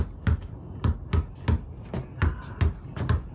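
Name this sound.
basketball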